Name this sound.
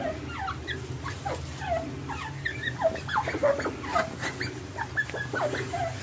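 francolin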